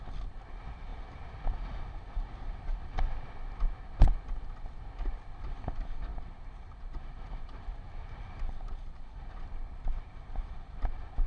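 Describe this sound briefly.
Wind buffeting the microphone of a camera mounted on a windsurf rig, with the rush of water as the board planes.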